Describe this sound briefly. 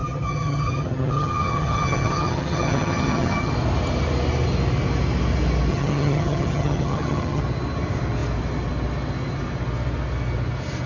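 Metra commuter train of bilevel coaches slowing at the platform.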